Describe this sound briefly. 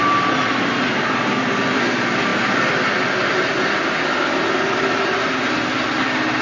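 Steady mechanical hum with a hiss, the constant background noise of a workshop.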